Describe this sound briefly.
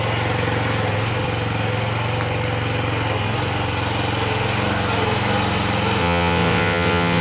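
Small single-cylinder-sounding gasoline engine of a 1-ton Kymron RH14G mini excavator running steadily while the hydraulics are worked to dig.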